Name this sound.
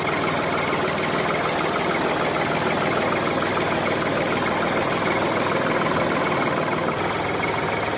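tractor engine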